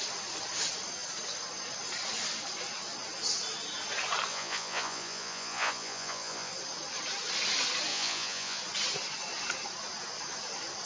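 Steady high-pitched chorus of insects buzzing without a break, with a few short clicks or rustles scattered through it.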